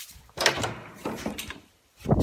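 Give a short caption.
A door being handled and opened: several knocks and thuds with scraping.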